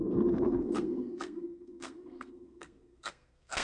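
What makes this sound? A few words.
clicks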